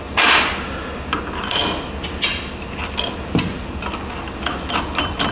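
Small steel parts clinking and rattling as a puller retainer, washer and nut are picked up off a metal bench and fitted onto the puller's leg stud: a few sharp ringing clinks, the loudest about two seconds in, then lighter ticks near the end.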